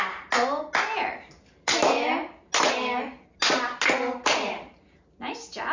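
Hand claps in short groups, one clap on each chanted word: a woman calls out a fruit-name pattern like "pear, pear, apple, pear" and children echo it back.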